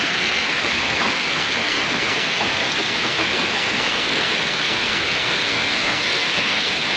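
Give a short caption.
Heavy hail mixed with rain pelting pavement, lawn and roofs: a loud, steady hiss.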